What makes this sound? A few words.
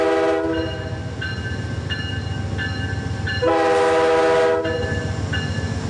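train horn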